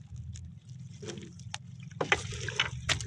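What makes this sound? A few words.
water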